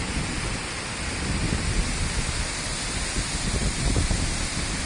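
Water spilling over a stone masonry weir and cascading down onto rocks: a loud, steady rush with heavy low rumbling.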